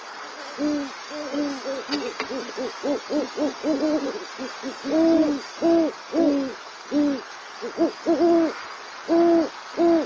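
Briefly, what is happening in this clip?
Great horned owls hooting back and forth in a pair's duet.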